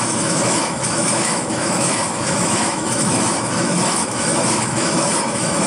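Granite millstones of a small motor-driven flour mill turning and grinding grain, a steady grinding rumble with a slight regular pulse.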